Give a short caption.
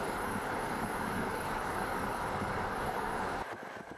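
Moving passenger train heard from on board.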